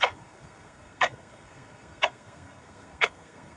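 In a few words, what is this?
clock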